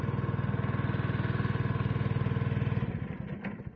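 Small boat engine running steadily at a fast, even beat, then cutting off about three seconds in and dying away.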